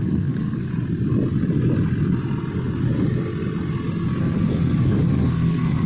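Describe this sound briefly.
John Deere 5405 tractor's 63 hp three-cylinder diesel engine running steadily as it pulls a laser land-leveler bucket across a field.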